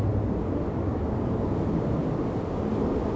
中華路四段567巷, Xiangshan Dist., Hsinchu City - near to the railroad tracks
wind, The train passes by, Next to the railroad tracks, The sound of the plane, Zoom H2n MS+XY
Xiangshan District, Hsinchu City, Taiwan, 30 August